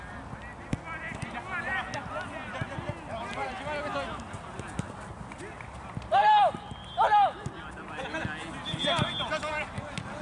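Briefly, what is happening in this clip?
Players and spectators shouting and calling during a football match.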